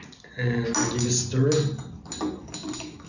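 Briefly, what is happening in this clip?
Metal spoon stirring wet sand in a small glass of water to wash out the dust.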